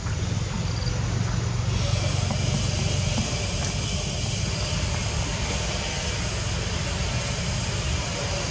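Steady outdoor background noise: a broad hiss over a low rumble, getting a little louder about one and a half seconds in.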